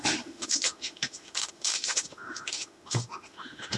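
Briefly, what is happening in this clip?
Trading card packs and cards being handled: a foil pack wrapper crinkling and cards tapping and sliding, in a quick, uneven run of short rustles and clicks.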